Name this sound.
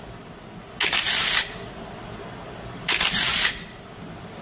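sound effects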